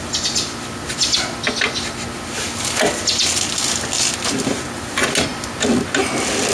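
Light metal clicks, taps and scraping as rear drum brake shoes and the automatic adjuster are pushed back into place on the backing plate, with two sharper clicks, one near the middle and one about two-thirds through.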